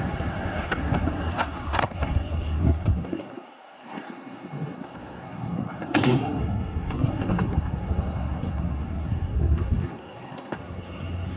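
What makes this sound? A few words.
skateboard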